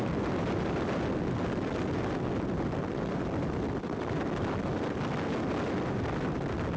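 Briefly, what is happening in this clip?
Strong wind rushing and buffeting on the microphone, a loud, steady roar with no break.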